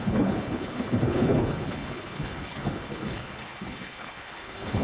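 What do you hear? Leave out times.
Heavy rain and rolling thunder.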